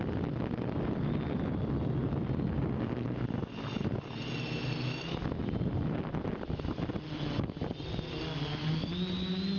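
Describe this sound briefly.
Hexacopter's electric motors and propellers heard from the onboard camera: a loud, steady buzzing hum with wind rush.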